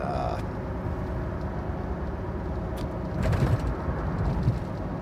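Steady low rumble of a car in motion, heard from inside the cabin, with a brief louder bump about three and a half seconds in.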